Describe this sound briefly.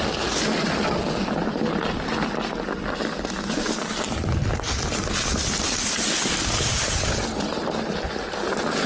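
Mountain bike tyres rolling over dry fallen leaves and forest dirt: a continuous crackling rustle, with rattles and knocks from the bike over bumps.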